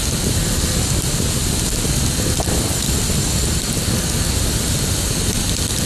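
Wood campfire burning with a steady faint hiss and scattered crackles, including a quick cluster of pops about five and a half seconds in.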